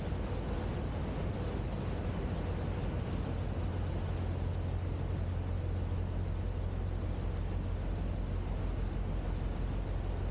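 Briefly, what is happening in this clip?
Boat engine running steadily under way, a constant low drone with an even hiss over it.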